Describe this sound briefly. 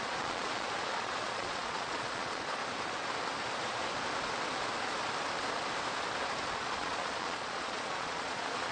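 Loud, steady, even roar of rushing water in torrential rain.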